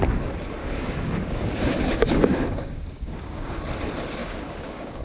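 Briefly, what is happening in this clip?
Wind rushing over a GoPro's microphone while snowboarding.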